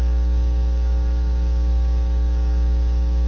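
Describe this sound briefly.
Steady electrical mains hum with a faint hiss on an otherwise silent track, unchanging throughout.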